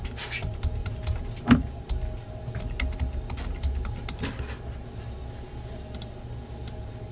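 Typing on a computer keyboard: a string of irregular key clicks as numbers are entered, with one louder click a little under two seconds in.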